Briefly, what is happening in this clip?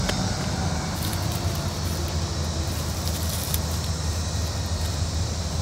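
Steady chorus of insects trilling, high-pitched and unbroken, over a low steady rumble.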